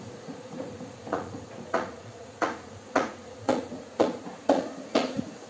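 A series of sharp knocks, about two a second, eight in a row, starting about a second in.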